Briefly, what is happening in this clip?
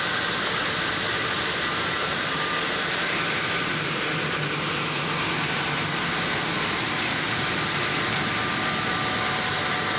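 A stationary multi-cylinder engine driving a rice mill, running steadily at a constant speed, with the mill machinery's dense, even noise mixed in.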